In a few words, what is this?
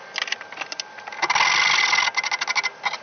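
wood rasp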